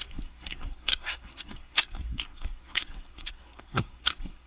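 A person chewing a mouthful of soaked, sprouting uncooked beans, peas and corn, close to the mouth: irregular crisp crunches and wet mouth clicks, a few each second.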